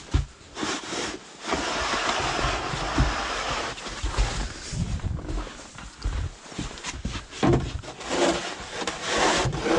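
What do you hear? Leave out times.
Snow shovel scraping along snow-covered wooden deck boards in repeated pushing strokes, with knocks as the blade hits the boards and snow is tossed.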